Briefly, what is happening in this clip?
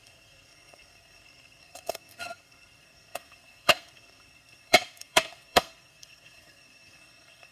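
A large knife chopping on a wooden chopping board.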